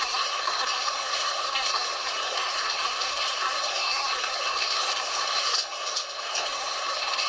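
Harrison metal lathe running steadily, its drive and gearing giving an even mechanical whir. About two-thirds of the way through there is a sharp click and a brief dip in the noise.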